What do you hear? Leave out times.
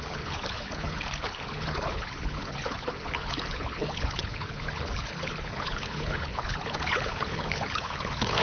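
Water sounds around a Native Titan fishing kayak moving on the lake, over a low steady rumble.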